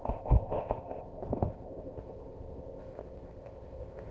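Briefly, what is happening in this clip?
Children's voices calling and shouting.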